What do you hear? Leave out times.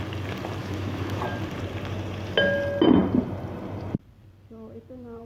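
Sliced onion, garlic and ginger sizzling in hot oil in a frying pan, with scattered sharp pops and clicks.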